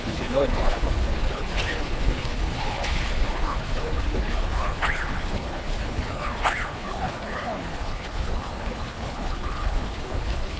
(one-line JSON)
{"title": "Pamplona, Navarra, España - afeternoon in the middle of the Ciudadela", "date": "2016-08-12 13:16:00", "description": "Ciudadela's Park. TASCAM DR-40", "latitude": "42.81", "longitude": "-1.65", "altitude": "450", "timezone": "Europe/Madrid"}